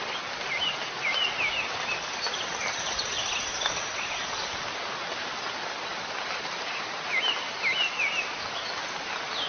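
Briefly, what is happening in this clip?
Steady soft rain hiss with small songbirds chirping over it in quick chirps and short descending trills.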